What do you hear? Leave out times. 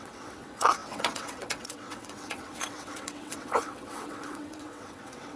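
Light metallic clicks and taps of hand tools and suspension parts being handled and fitted under a truck's front end, scattered irregularly.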